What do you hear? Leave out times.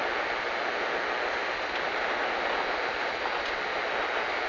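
Steady engine and propeller noise of a Grumman single-engine light airplane, heard inside the cabin as it taxis at low power.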